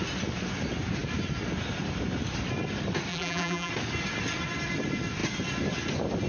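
Passenger coaches of the Millat Express rolling past: a steady rumble with the clickety-clack of wheels over rail joints, and a faint thin squeal about halfway through.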